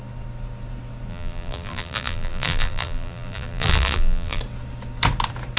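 Typing on a computer keyboard: after a quiet start, scattered keystrokes begin a couple of seconds in, with the loudest strokes near the middle and at the end. A faint steady low hum runs underneath.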